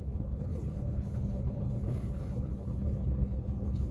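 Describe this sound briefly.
Cabin sound of an Embraer 190 taxiing: a steady low rumble and hum from its CF34 turbofans at taxi power, with a faint high whine.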